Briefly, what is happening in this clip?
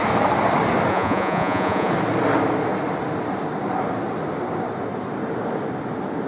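High-speed electric passenger train passing through the station without stopping.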